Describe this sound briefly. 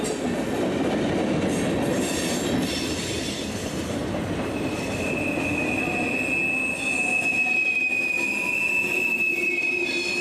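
Freight cars rolling past at close range: a steady rumble of steel wheels on rail, with a high, steady wheel squeal that comes and goes several times.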